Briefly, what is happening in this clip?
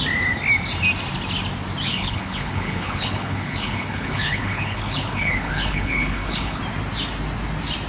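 Several songbirds chirping and calling in quick, scattered notes over a steady low outdoor rumble.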